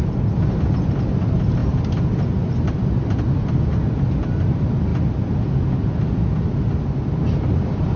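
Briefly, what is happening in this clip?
Loud, steady low rumble of an airliner's jet engines heard inside the cabin on the ground.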